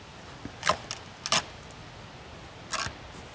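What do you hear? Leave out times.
The front shell of an RCA subwoofer cabinet being pried off with a golf club.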